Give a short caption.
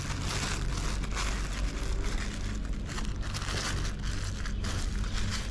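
Thin plastic bag crinkling and rustling in irregular handfuls as hands wrap and squeeze it around a soil ball packed onto a mango branch for air layering.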